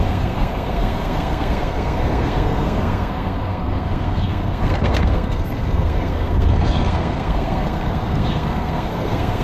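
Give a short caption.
Street traffic and road noise heard from a moving bicycle: a steady low rumble.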